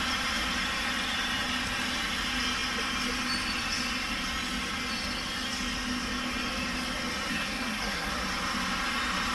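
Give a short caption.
Steady, unchanging hum and rush of background noise in a large sports hall, with a low steady tone running through it.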